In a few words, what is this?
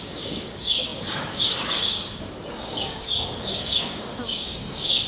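bird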